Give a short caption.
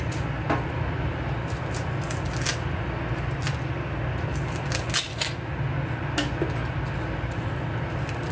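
Kitchen knife slicing an onion on a cutting board.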